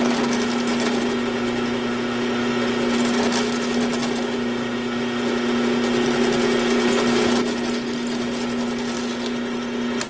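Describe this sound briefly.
Small benchtop drill press running with a steady motor hum while a 4 mm twist bit is fed into an aluminum plate.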